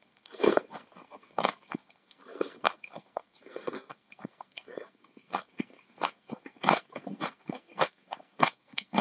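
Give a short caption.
Close-miked eating of instant miso ramen noodles with kimchi.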